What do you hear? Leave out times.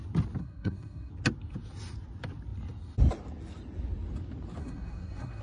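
Scattered clicks, taps and knocks of screws being taken out and a plastic dash panel being worked loose inside a pickup cab.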